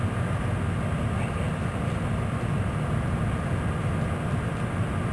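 Steady low rumbling background noise with no clear single source.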